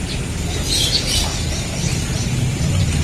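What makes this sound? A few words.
animal chirps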